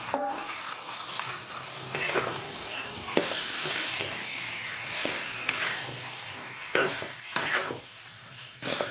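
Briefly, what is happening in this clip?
A metal spatula scraping and stirring in a metal wok, with irregular clinks and scrapes over a steady sizzle, as beef-skin kikil and bitter melon are stir-fried.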